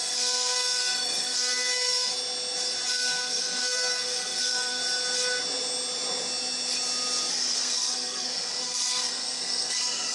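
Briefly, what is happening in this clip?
CNC router spindle cutting foam with a 1/2 in bit.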